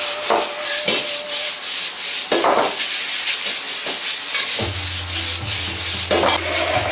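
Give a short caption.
Rice stir-frying in a carbon-steel wok over a gas flame: a steady sizzle with a metal ladle scraping and clacking against the wok.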